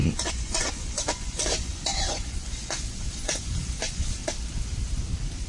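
Metal spatula scraping and clinking against an aluminium wok as sliced onions are stirred frying in oil, with a light sizzle underneath. The clicks come unevenly, about one or two a second.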